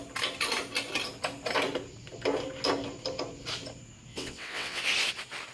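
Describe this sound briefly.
Ratchet wrench clicking in quick runs with short pauses as the pinion nut is tightened on the Dana 30 front differential's yoke, drawing the pinion back down into the housing.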